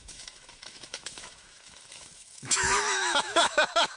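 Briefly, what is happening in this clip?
Snowshoes and trekking poles crunching and squeaking in deep snow.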